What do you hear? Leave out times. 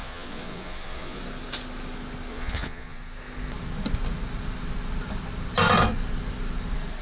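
Paper envelope handled and fed into the pull-out slot of a metal fee drop box.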